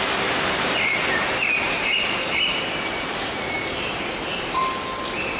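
Wild birds chirping: a run of short high chirps about a second in, then a held whistled note near the end, over a steady outdoor hiss.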